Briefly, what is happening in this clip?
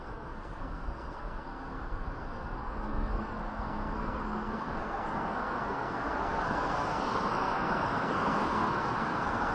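Road traffic: a car passes close by.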